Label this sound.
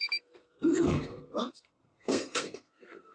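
alarm clock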